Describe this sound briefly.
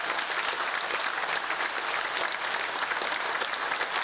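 A large audience applauding steadily and densely, with hands clapping right beside the microphone.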